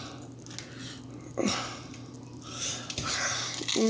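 Close-up eating sounds: a Dorito nacho chip topped with sour cream bitten and chewed with soft crunching. Two brief voiced sounds from the eater break in, one about one and a half seconds in and a louder one near the end.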